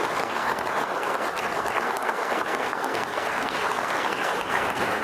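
A small crowd applauding steadily, many hands clapping at once.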